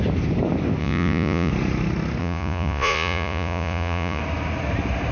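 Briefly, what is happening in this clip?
Large bus engines running as coaches move through a bus terminal.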